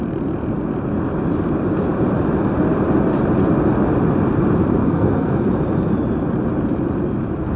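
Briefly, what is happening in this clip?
Steady rush of airflow noise over a radio-controlled glider's onboard camera as it glides with its motor off.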